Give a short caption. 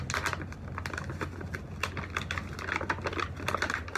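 Fingers picking at the closure of a small printed gift bag to open it, making irregular small clicks and crinkles.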